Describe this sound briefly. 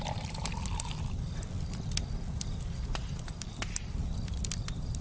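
A wooden match burning as a cigar is lit: scattered sharp crackles over a steady low rumble.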